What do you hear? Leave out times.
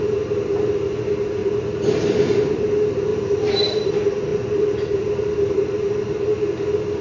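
Steady electrical hum of a kitchen appliance, with a few knocks and clatters of kitchen handling.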